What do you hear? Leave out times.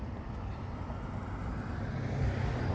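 Steady street traffic rumble, with a vehicle passing close.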